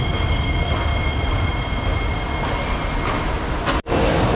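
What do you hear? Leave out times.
Singapore MRT train running in the station.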